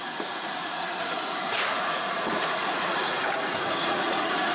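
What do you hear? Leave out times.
GWR 42xx 2-8-0 tank engine 4247 approaching and running in with its coaches: a steady hiss of steam and running noise that grows louder as it nears.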